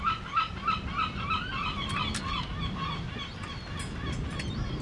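A bird gives a rapid series of short, honking calls, about three a second, which die away about three seconds in. A steady low rumble lies beneath, and a few sharp clicks come near the end.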